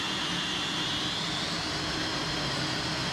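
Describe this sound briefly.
Cordless drills, a Milwaukee M18 FPD2 and a DeWalt 18 V, boring 65 mm Forstner bits into chipboard.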